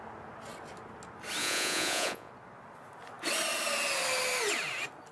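Power drill driving deck screws into a wooden stair tread in two runs, a short one and then a longer one whose pitch drops just before it stops.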